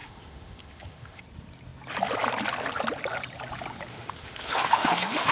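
A hooked muskie thrashing at the surface beside a boat: a burst of splashing about one and a half seconds in, then louder, heavier splashing from about four and a half seconds in.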